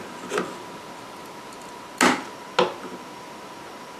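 Pliers working a small plug-in connector loose from a ThinkPad X220 motherboard: a few small sharp clicks of metal jaws on plastic, a faint one about half a second in, the loudest a little after two seconds, and a lighter one just after it.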